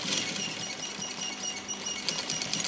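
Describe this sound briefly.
Gemsy industrial sewing machine stitching through denim.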